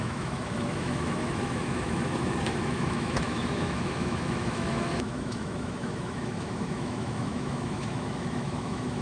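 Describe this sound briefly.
A steady low hum runs throughout.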